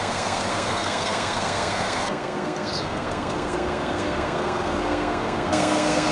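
Diesel engines of road-paving machinery, an asphalt paver, dump truck and road roller, running steadily with a low hum. The background changes abruptly twice, about two and five and a half seconds in.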